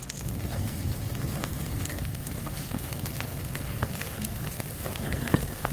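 Charcoal grill sizzling and crackling: steady hiss from the hot coals and the grilling meat, with a few small pops.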